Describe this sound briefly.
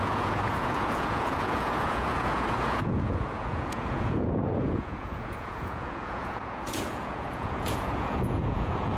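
BMX bike tyres rolling over stone pavement and cobbles, a steady loud rumble with a few short sharp knocks.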